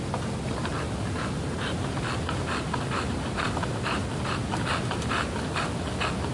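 A bulldog breathing hard, faint short puffs of panting about three times a second.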